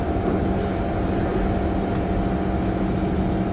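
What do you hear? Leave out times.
Steady mechanical hum inside a Singapore MRT train car standing at a station with its doors open, made of several held tones over an even rushing background.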